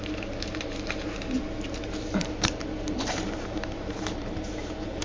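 Trading cards and packs being handled: scattered light clicks and rustles, one sharper click a little past halfway, over a steady low hum.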